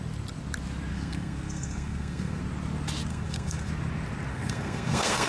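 A steady low mechanical hum, like a motor running, with a short loud noisy burst about five seconds in.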